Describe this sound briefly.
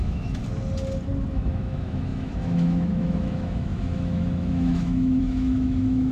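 Volvo excavator's diesel engine and hydraulics working as the bucket digs mud and swings to dump it, heard from inside the cab. A steady engine drone with a humming tone that strengthens and shifts in pitch as the hydraulics take the load.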